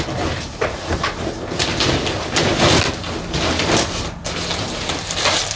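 Scattered rustling and small knocks of someone rummaging through bags of yarn, with a louder rustle a little past the middle.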